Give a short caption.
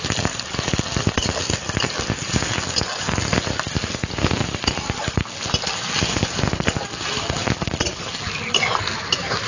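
Chopped onions sizzling as they fry in hot oil in a metal kadai.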